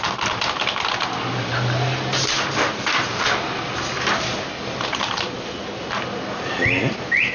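Typing on a computer keyboard in several irregular bursts of key clicks. Near the end come three short rising squeaks.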